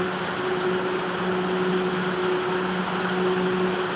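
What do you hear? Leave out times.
Steady machine hum.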